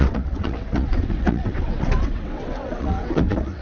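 Hockey arena crowd: many voices talking at once over a steady low rumble, broken by several sharp knocks and clacks at irregular moments.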